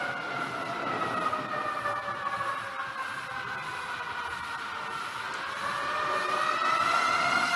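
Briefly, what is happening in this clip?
A siren wailing.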